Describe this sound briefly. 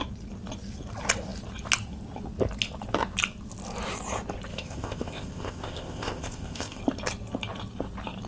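Close-miked chewing of khichuri and chicken curry eaten by hand, with many sharp clicks throughout.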